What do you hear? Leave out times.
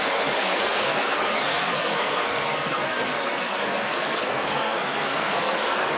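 Steady rushing of ocean surf, swelling slightly now and then.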